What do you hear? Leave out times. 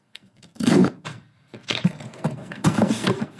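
Cardboard shipping box being handled and opened.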